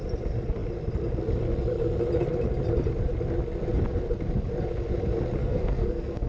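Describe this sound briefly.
Wind buffeting the microphone of a camera on a folding bike ridden at racing speed, a dense steady rush heaviest in the lows, with a steady hum underneath.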